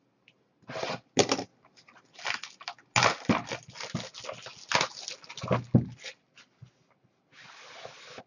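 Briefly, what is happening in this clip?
Plastic wrap crinkling in dense bursts as a sealed trading-card box is unwrapped, among clicks and scrapes of the cardboard box being handled. A brief steady rasp comes later.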